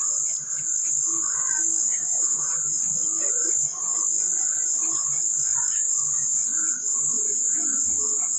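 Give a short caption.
Steady, high-pitched chirring of crickets.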